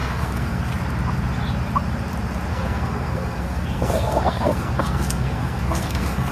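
Chickens clucking softly, with a quick run of clucks about three and a half seconds in.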